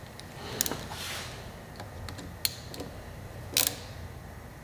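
Hex-bit driver tightening a small screw on a billet-aluminium clutch perch: a few faint, sharp metal clicks about a second apart, with light handling rustle.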